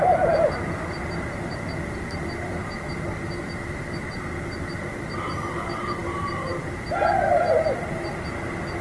nuit à piton saint pendant le tournage de Signature, dHerve Hadmar
Reunion, 14 August